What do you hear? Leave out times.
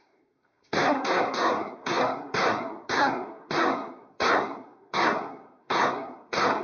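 Rapid pistol fire echoing off the concrete walls of an enclosed range while a shooter works a timed course of fire.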